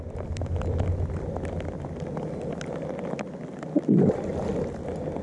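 Water splashing and churning as a hooked bass fights at the surface beside the boat, with many small ticks. A brief voice-like grunt about four seconds in.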